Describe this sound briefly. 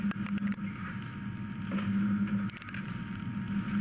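CNC machining center drilling steel with a half-inch Kennametal HPX drill at 130 inches per minute under flood coolant, hole after hole.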